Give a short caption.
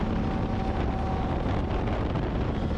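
Yamaha Ténéré 700 motorcycle's parallel-twin engine running.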